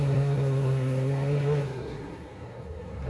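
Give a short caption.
Hino truck's diesel engine labouring at high, steady revs as it climbs a steep dirt slope.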